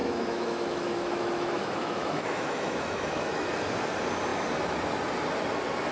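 Steady din of a busy hall with radio-controlled model tractors driving, and a steady hum that stops about one and a half seconds in.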